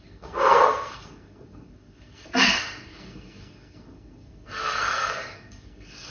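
A woman breathing hard from exertion, with three forceful exhales about two seconds apart and a fainter breath near the end.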